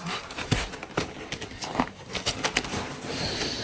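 Plastic marker caps clicking and knocking together, and the fabric of a marker case rustling, as hands struggle to open the case. The clicks are faint and scattered, with a short rustle near the end.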